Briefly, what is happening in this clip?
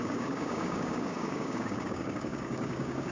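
Yamaha outboard motor running steadily with its cowling off, its fast, even firing pulses plainly heard.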